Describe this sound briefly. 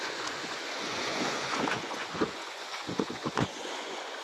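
Steady rush of sea surf with wind on the microphone.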